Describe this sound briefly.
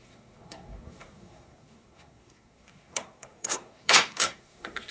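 Hand tools on a bolt at a motorcycle's brake master cylinder mount.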